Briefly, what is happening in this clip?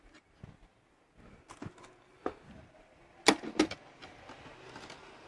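Handling noise of enamelled copper winding wire as coils are shaken loose and fed into the slots of a three-phase motor stator.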